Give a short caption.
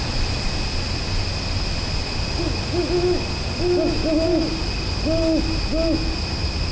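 An owl hooting in three bouts of quick, low hoots.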